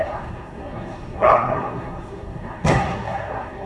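A dog barks twice, sharp barks about a second and a half apart, the first the louder, over people talking.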